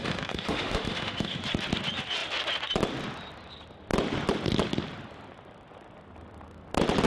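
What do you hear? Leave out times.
A consumer firework barrage fires a run of whistling shots.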